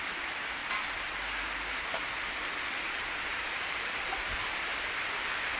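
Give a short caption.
Steady hiss of water.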